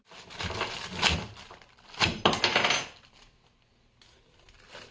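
Plastic wrapping rustling and crinkling as a mini electric chainsaw is unwrapped and handled, in two loud bursts in the first half with a few sharp knocks about two and a half seconds in, then softer rustles near the end.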